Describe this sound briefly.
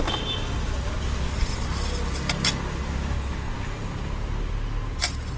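A few sharp metallic clicks and scrapes of an engine oil dipstick being slid back into its tube to recheck the level after an oil change, over a steady low rumble.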